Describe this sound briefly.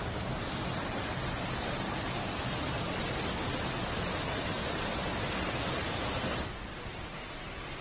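Storm wind and heavy rain making a loud, steady rushing roar, with wind buffeting the microphone.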